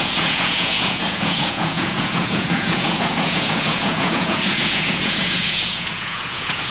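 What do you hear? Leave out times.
Steam locomotive hauling a short passenger train past at speed, its steady running noise mixed with the clicking of wheels over rail joints as the coaches go by.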